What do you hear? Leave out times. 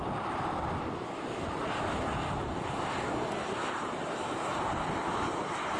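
Boeing 777 freighter's GE90 turbofan engines running at taxi power as the jet rolls past: a steady jet rumble and rush with a faint high whine above it.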